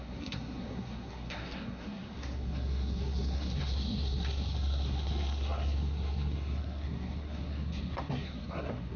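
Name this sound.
sailboat mast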